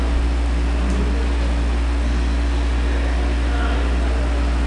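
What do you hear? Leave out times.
Steady low hum with an even hiss over it, with no distinct events: room tone.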